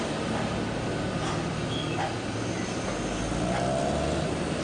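Traffic climbing a steep hairpin bend: diesel tank-truck engines pulling uphill and motorcycles passing, over steady road noise.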